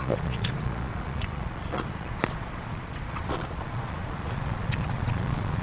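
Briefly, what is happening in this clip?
Close-miked eating.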